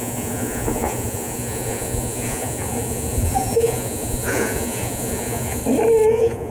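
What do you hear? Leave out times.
A dog whimpering, a few short high whines.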